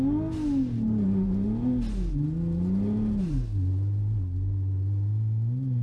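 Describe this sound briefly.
Turbocharged Audi S5 engine with a Precision 6466 turbo, heard inside the cabin, its revs rising and falling again and again as the throttle is worked while the car slides on snow.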